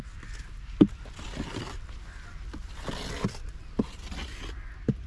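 Wooden paddle knocking and scraping in a wooden tray as thick, freshly cooked gur (jaggery) is stirred to cool, with dull knocks roughly once a second.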